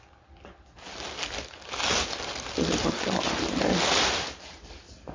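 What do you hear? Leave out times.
Plastic packaging crinkling and rustling as a parcel is opened and the dress inside pulled out.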